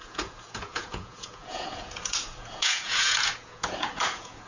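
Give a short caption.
Small clicks and taps of a screwdriver backing Phillips screws out of a Dyson V10 cordless vacuum's plastic handle housing and of the plastic being handled.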